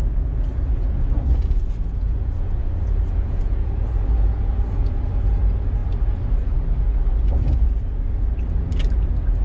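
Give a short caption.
Steady low rumble of tyre and engine noise inside a car cruising at about 42 mph.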